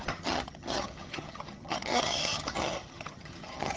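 A plastic blister-pack toy package with a cardboard back being handled and rubbed against a wooden table: rustling, scraping plastic with a sharp click a fraction of a second in and a longer rasp about halfway through.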